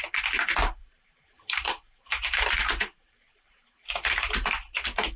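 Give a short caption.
Typing on a computer keyboard: several fast runs of keystrokes with brief pauses between them.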